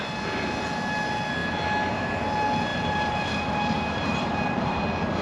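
Small electric motor and propeller of a sub-250 g RC plane whining steadily in flight at a gentle power setting, over a soft hiss.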